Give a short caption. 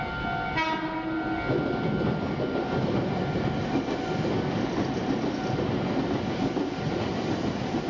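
Japanese level-crossing warning bell ringing in a fast, steady repeating pattern.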